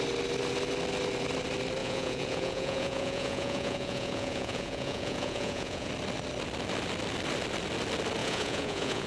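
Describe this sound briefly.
Snowmobile engine running under way.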